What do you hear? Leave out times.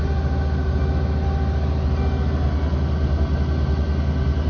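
Kubota DC-68G combine harvester's engine running steadily with a low hum while its unloading auger pours paddy grain into a trailer.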